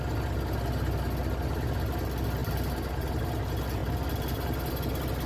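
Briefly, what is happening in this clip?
Massey Ferguson 35 tractor engine running steadily at idle.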